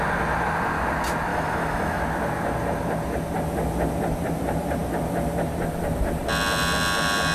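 Copy lathe running: a steady machine hum from its drive and gear train, with regular clicking about four times a second starting partway through. Near the end a loud high-pitched whine sounds for about a second and a half.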